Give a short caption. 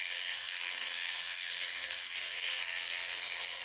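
Handheld electric dreadlock (interlocking) machine running steadily as it locks natural hair: an even motor hum with a buzzy mechanical rattle.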